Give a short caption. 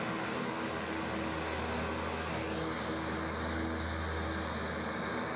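US Navy LCAC (Landing Craft Air Cushion) hovercraft running at full power as it comes up out of the surf onto the beach: its gas turbines, propellers and lift fans make a loud, steady noise with a few steady low hums in it.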